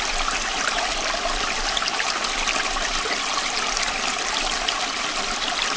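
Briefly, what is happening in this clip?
Steady faint rushing hiss, even throughout, with tiny crackles scattered through it and no distinct events.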